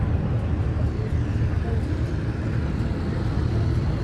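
Steady low drone of an engine running without change.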